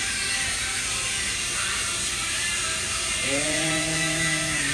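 Electric tattoo machine buzzing steadily. About three and a half seconds in, a person's long held vocal note sounds over the buzz for a second or two.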